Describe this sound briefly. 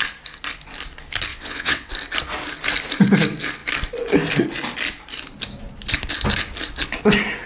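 Whole peppercorns being ground in a hand pepper grinder.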